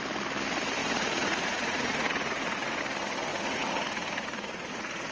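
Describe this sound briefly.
Airbus AS350 Écureuil helicopter hovering and manoeuvring close by.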